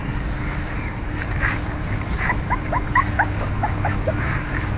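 Month-old Bắc Hà puppy whimpering: a quick run of about ten short, high squeaks, each dropping in pitch, starting a little before halfway through.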